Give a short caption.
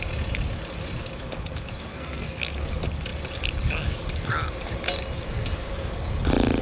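Wind buffeting the microphone and road rumble from a fixed-gear bike being ridden, with a faint steady hum and scattered small clicks.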